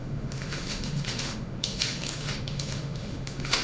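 Plastic zip-top bag crinkling in irregular bursts as a hand presses and smooths it.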